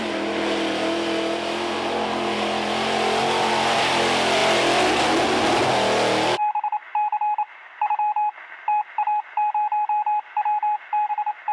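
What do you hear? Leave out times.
Mud-bog trucks' engines revving hard, their pitch climbing and falling, in several cut-together stretches.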